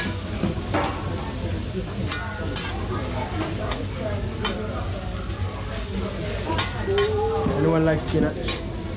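Leafy greens sizzling on a hot teppanyaki griddle, with many sharp clacks and scrapes of the chef's metal spatulas against the steel plate.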